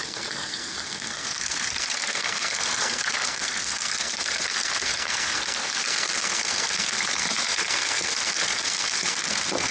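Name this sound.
water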